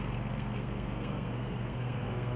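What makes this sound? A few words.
lawn mower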